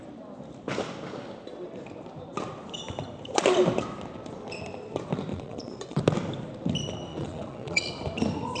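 Badminton doubles rally on an indoor court: sharp racket-on-shuttlecock hits at irregular intervals and sneakers squeaking on the gym floor, with a voice about three and a half seconds in.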